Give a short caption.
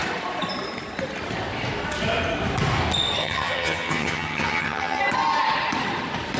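Spectators talking and shouting in a gymnasium, with a basketball bouncing on the hardwood court.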